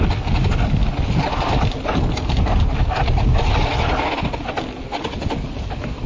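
Mountain bike being ridden with wind buffeting the microphone, a heavy steady rumble with frequent small rattling clicks from the bike over the ground.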